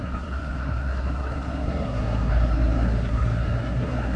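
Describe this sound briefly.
A motor vehicle's engine running with a low, steady hum.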